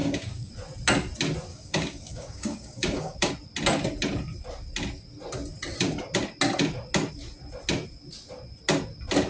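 Cookware and kitchen utensils clinking and clattering, many sharp irregular knocks and clicks at about two or three a second.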